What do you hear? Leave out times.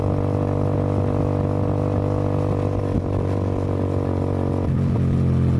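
2011 Hyosung GT250R EFI's 250 cc V-twin through a Musarri slip-on exhaust under way.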